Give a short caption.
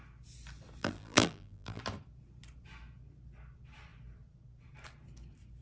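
Scattered light clicks, taps and knocks of makeup compacts and tools being handled and set down.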